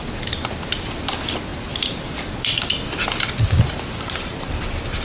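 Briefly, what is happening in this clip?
Irregular light clicks and scrapes of a small Torx wrench working the tiny screws on a motorcycle in-tank fuel pump assembly, metal tool on metal and plastic parts.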